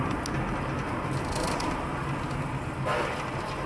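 Steady road and engine noise heard from inside a moving car. About three seconds in comes a sudden crunch from a car collision ahead.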